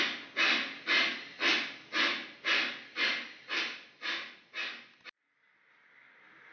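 Model steam locomotive's sound decoder chuffing: even exhaust chuffs about two a second, each a short hissy puff. The chuffing cuts off abruptly a little past halfway, and a faint steady hiss slowly fades up after it.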